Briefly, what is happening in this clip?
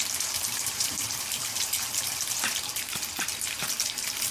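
A thin stream of water running from a bathtub faucet and splashing into the tub: a steady hiss with many small irregular splashing ticks.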